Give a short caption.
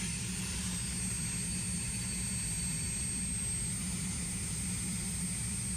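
Boeing gas turbine spooling up after light-off.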